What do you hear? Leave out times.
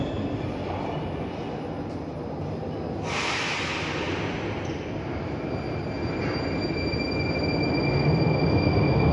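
Metro train pulling out of the station.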